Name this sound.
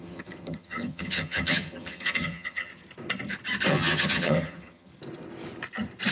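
cordless drill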